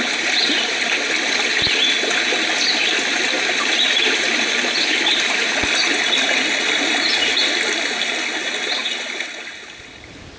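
Woodland stream running and trickling over rocks, a steady rushing water sound that dips briefly near the end.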